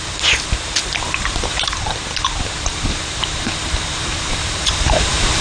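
Close-miked mouth sounds of someone eating ice cream off a spoon: irregular wet clicks and lip smacks, a few a second, at a low level.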